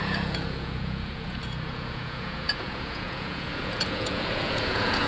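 Metal spoons and forks scraping and clinking now and then against ceramic soup bowls: a few light clicks over steady background noise.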